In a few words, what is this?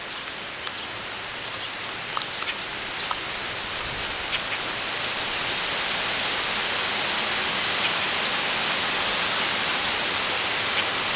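wind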